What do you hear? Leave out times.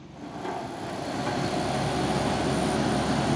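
Single-drum road roller's engine running at a distance, a steady low hum.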